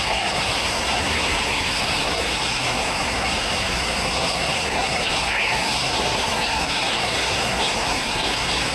桃米巷, 埔里鎮 Puli Township - Bird calls
Bird calls, Frogs chirping
Zoom H2n MS+XY